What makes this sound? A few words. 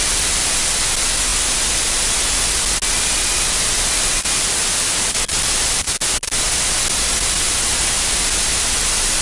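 static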